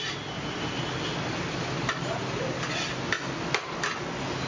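Metal serving spoon scraping and clinking against a large steel tray of rice, with a run of sharp knocks in the second half.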